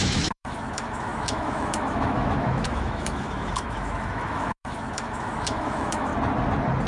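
English bulldog licking and smacking at food, giving short wet clicks about twice a second over a steady rushing background noise, with two brief cuts to silence.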